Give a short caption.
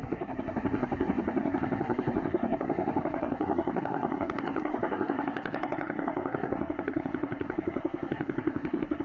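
CH-47 Chinook tandem-rotor helicopter flying overhead with a slung water bucket, its rotors giving a steady rapid beating.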